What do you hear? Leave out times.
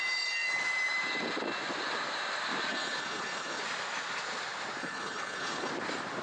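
Knoxville Locomotive Works SE15B diesel switcher sounding one long chord blast on its horn.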